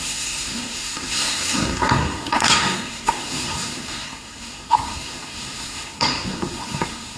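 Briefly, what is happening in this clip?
Plastic parts of a manual meat grinder being handled and fitted together: a series of sharp plastic clicks and knocks.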